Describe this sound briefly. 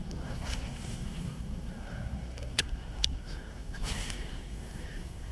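Baitcasting reel being cranked to retrieve a lure.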